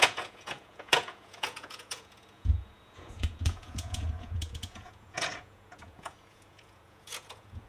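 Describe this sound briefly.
Irregular clicks and clatters of plastic and metal printer parts being handled and worked with a tool inside a disassembled inkjet printer, with a few dull thumps among them.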